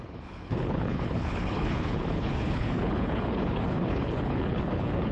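Suzuki GN125's single-cylinder four-stroke engine running on the move, mixed with wind noise on the microphone. It gets louder about a second in and cuts off suddenly just before the end.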